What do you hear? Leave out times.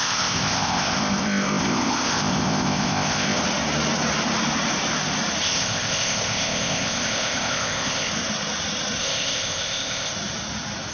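Steady outdoor background noise with a low, even engine hum, like a motor vehicle running.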